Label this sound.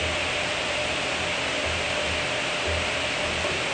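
room tone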